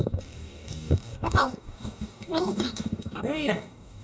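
A woman's speech, with a short low thump at the very start that is the loudest sound.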